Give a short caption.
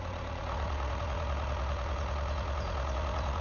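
Tractor engine running steadily at a low chugging idle.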